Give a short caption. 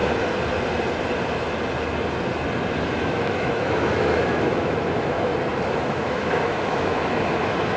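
Amphibious excavator's diesel engine running steadily while it works, a continuous mechanical drone.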